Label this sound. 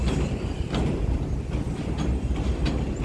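subway train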